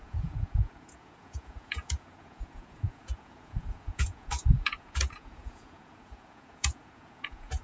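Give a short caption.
Typing on a computer keyboard.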